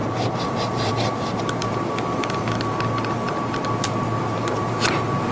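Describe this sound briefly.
Old adhesive tape being peeled off plastic drafting film with tweezers, crackling in quick, even ticks that thin out into a few sharper clicks.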